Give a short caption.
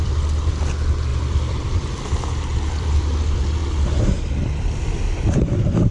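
Wind buffeting the camera's microphone.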